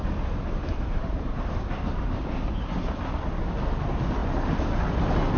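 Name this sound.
vehicle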